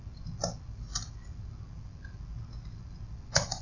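A few faint computer keyboard keystrokes, about four separate clicks: two in the first half and two in quick succession near the end.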